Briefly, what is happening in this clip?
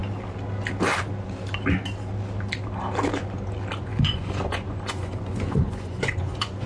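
Close-miked eating sounds: slurping and chewing of spicy fire noodles, with irregular short clicks and smacks of chopsticks against a ceramic dish. A low steady hum runs underneath.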